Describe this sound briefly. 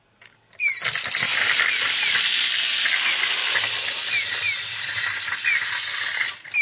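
Battery-powered toy tram running past on its plastic track.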